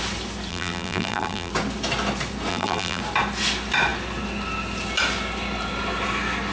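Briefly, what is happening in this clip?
Serving utensil clinking and scraping against a glass baking dish and a plate as scalloped potatoes are scooped out: a scattering of sharp clinks, a few ringing briefly.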